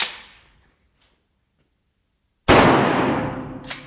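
12-gauge shotgun fired once with a number 4 buckshot load: a sudden, very loud blast about two-thirds of the way in that dies away over a second and a half. A shorter sharp noise comes just after the start, and a brief clack near the end.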